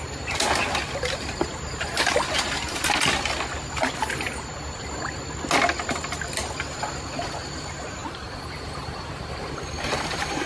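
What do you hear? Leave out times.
Dry dead branches cracking and rustling as a person climbs through a tangle of fallen wood, with a faint high insect drone behind.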